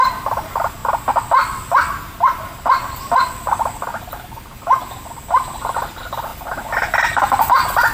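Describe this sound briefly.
White-breasted waterhen calling.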